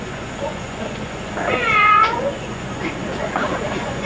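A single drawn-out meow-like call, about two seconds in, its pitch dipping and then rising again.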